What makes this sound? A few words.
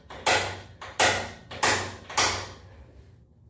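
door hinge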